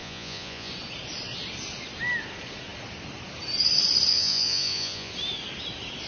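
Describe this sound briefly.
Outdoor ambience with birds chirping.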